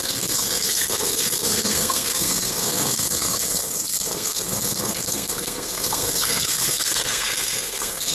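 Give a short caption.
Water pouring and splashing steadily into a plastic tub, filling it around a submerged stainless steel actuator.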